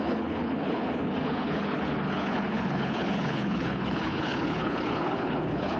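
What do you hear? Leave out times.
Radial piston engines of a low-flying B-17 Flying Fortress and other WWII bombers, a loud, steady propeller drone.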